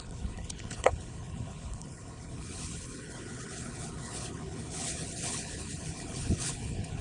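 Hands working in wet, sticky mud with soft rubbing and squelching, and a sharp click about half a second in. From about the middle, a plastic bag crinkles with a light hiss for a few seconds.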